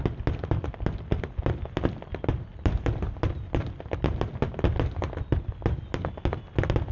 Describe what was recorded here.
Yasugawa Fireworks Display (野洲川花火大会), 25 July 2015. Audio-Technica BP2045 microphone aimed north toward fireworks launched over the river. Echo on the left is from an embankment and a Panasonic factory nearby.